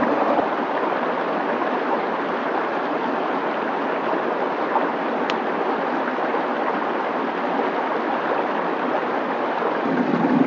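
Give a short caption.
A stream running steadily over rocks, a continuous rushing that shifts slightly in tone a couple of times. A few single sharp clicks sound over it.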